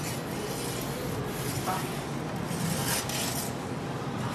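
Metal pizza peel scraping across the stone floor of a pizza oven as it is worked under a Neapolitan pizza to turn it: several short rasping scrapes, the longest about two and a half seconds in and another near the end, over a steady kitchen background.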